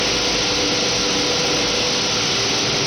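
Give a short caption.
Steady, loud din of a PET bottle recycling line running, with its motors and washing and drying machinery going together and a few faint steady hums underneath.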